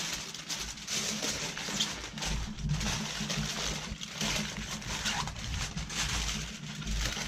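Heavy-duty aluminium foil crinkling and crackling in irregular bursts as it is folded and crimped tightly around a piece of brisket.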